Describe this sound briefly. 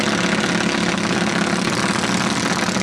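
A pack of dirt-oval racing karts with single-cylinder four-stroke clone engines running at racing speed, a loud and continuous engine noise.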